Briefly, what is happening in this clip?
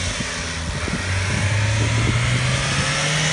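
Saturn sedan's four-cylinder engine revving hard in a burnout, its drive wheels spinning against the ground.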